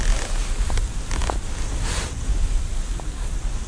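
Wind noise on the microphone, a steady low rumble, with light rustling of a winter jacket as the hands work a jigging rod. A brief hiss of rustling about two seconds in, and a few faint clicks.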